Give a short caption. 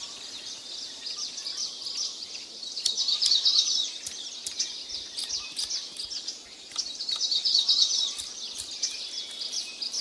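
Outdoor bird and insect chirping: a dense, rapid high-pitched chatter throughout.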